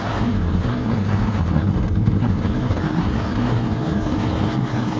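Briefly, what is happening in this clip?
Heavy thunderstorm rain falling steadily, a dense hiss with a low rumble underneath.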